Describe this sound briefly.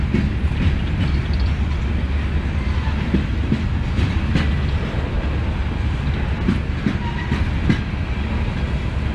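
CSX freight train's coal hopper cars rolling past at close range. A steady heavy rumble carries many sharp clicks and knocks from the wheels over the rail.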